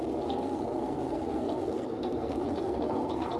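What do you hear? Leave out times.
Truck's diesel engine pulling steadily under load up a steep dirt-road climb, heard from inside the cab, with a few faint clicks.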